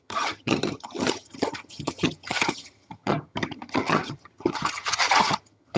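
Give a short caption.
Plastic shrink wrap being cut and torn off a sealed trading-card box: a run of irregular ripping and crinkling strokes.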